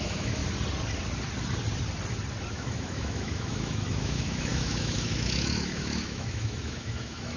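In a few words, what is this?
vehicle horn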